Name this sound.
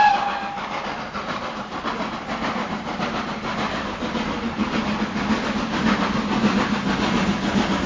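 steam locomotive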